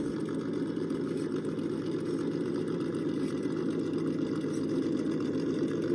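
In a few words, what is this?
truck engine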